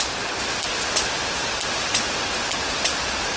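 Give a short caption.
Sperm whale echolocation clicks picked up on a deep-water hydrophone.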